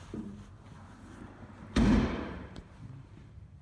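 The rear tailgate of a 2017 Jeep Wrangler Unlimited is slammed shut once, about two seconds in, with a sharp bang that dies away over about a second. Quieter handling noises come before it.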